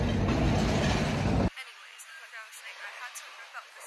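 Wind buffeting the phone's microphone, a loud low rumble that cuts off abruptly under two seconds in. After it, much quieter street sound with faint voices.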